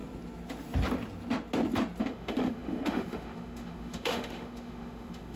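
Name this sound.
handling knocks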